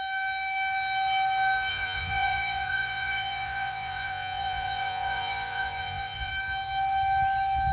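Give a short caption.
Federal Signal 2001-130 outdoor warning siren sounding a steady tornado-warning tone, one held pitch that swells and fades as the rotating siren head turns.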